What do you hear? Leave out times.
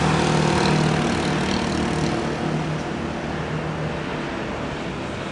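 Motor vehicle engine hum with road traffic noise.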